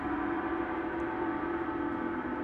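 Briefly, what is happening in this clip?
Large hanging gong played with a mallet, giving a sustained, shimmering wash of many overlapping tones.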